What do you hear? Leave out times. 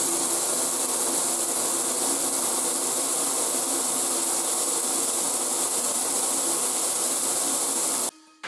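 Mirable shower head spraying a steady stream of fine jets onto a bathtub, a continuous even hiss with no change in strength.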